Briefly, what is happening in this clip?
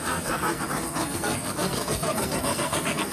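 Handheld torch flame hissing steadily as it is passed over wet acrylic paint, heating the surface to bring up cells.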